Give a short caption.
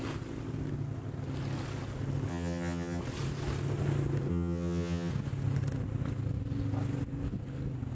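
Propeller-driven water bomber flying overhead.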